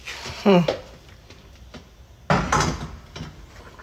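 A single sharp knock about two and a half seconds in, from the glass pot lid being handled over the steel cooking pot.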